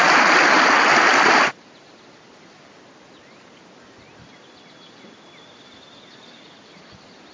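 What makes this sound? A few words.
stream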